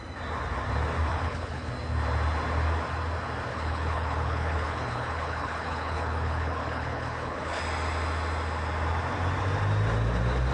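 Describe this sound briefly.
HC85 series hybrid diesel train pulling away.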